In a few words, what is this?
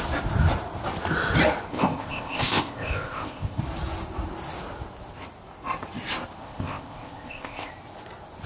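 dog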